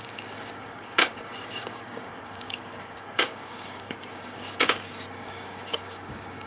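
Metal vine eye being twisted by hand into a small wooden block: irregular sharp clicks and creaks as the screw thread bites into the wood and fingers handle the block, over a faint steady low hum.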